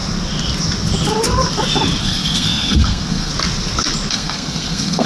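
Chickens clucking softly, with a few short calls and scattered sharp taps.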